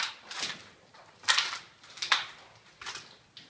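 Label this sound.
footsteps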